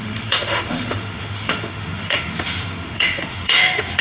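Metal clinks and taps from a drive-shaft universal joint (cross joint) being handled, its steel yoke and bearing caps knocking together, about seven times. The loudest clink, about three-quarters through, rings briefly.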